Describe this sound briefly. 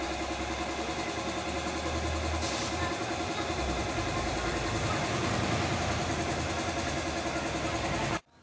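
A small engine idling steadily, an even pulsing hum that holds its pitch.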